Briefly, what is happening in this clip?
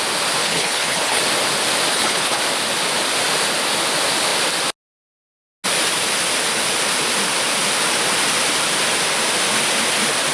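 Mountain stream rushing over rock slabs and small stepped waterfalls: a steady, loud rush of water.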